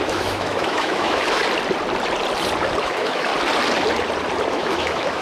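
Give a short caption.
Shallow, fast river water rushing and riffling over rocks, a steady even rush.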